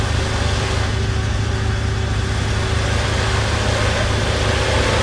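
Off-road 4x4's engine running at a steady low speed as the vehicle crawls through deep snow, a constant low hum without revving.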